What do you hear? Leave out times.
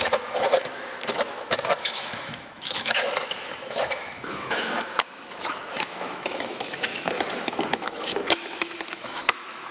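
Fingerboards popped, landed and slid on a plywood deck and concrete ledges: a steady run of small sharp clacks and scrapes, with indistinct voices behind.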